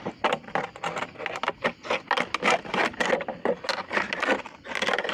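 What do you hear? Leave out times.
A knife sawing through a thin plastic drink bottle to cut it in two, the plastic crackling and scraping in a rapid, irregular run of clicks.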